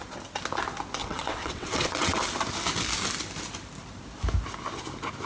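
Packaging of a trading card blaster box being torn open and handled: faint crinkling and tearing with small crackles, and a dull thump about four seconds in.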